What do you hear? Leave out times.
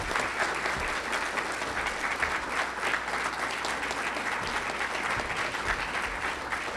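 An audience applauding steadily.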